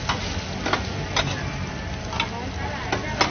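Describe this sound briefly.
Mussel and egg pancakes sizzling in oil on a large flat wok. Metal spatulas make frequent sharp clicks and scrapes against the pan.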